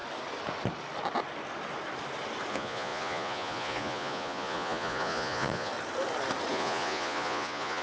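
Hornby Railroad Class 37 model locomotive running on its track hauling carriages: a steady whirr and rumble of motor and wheels that grows louder, with a few sharp clicks along the way.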